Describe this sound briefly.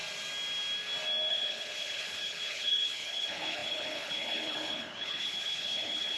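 Cordless drill spinning a wire brush wheel against the rusty steel blade of an ATV snow plow, scrubbing off surface rust. Three short test spins come first.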